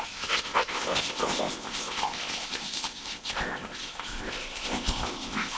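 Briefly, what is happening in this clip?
Deutsch Drahthaar hunting dogs panting and moving about, with a continuous crackling rustle of dry grass and brush.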